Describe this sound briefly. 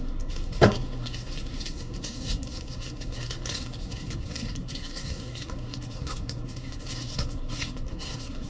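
Plastic wrap and a foil trading-card pack being torn open and handled: continual crinkling and crackling.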